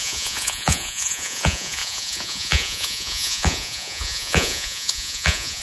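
Six sharp strikes on wood, about one a second, like a tool hitting a tree trunk, over a faint steady hiss.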